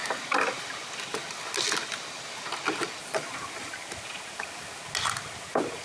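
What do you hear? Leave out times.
Irregular sharp clicks, taps and scrapes of a knife working open freshwater mussel shells and shells knocking onto a wooden board.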